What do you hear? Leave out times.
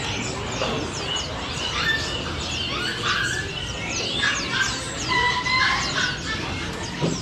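Many caged songbirds chirping and whistling at once, a dense chorus of short overlapping high calls.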